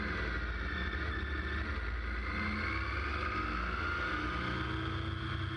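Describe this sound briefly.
Motorcycle engine running at road speed, its pitch rising and falling slowly as the throttle opens and closes, over steady wind and road noise.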